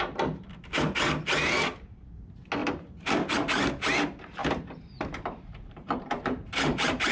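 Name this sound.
impact driver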